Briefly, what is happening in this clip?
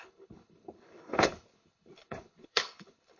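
Handling noise of a cordless reciprocating saw and its battery pack in a hard plastic carry case: irregular plastic clicks, knocks and rubbing.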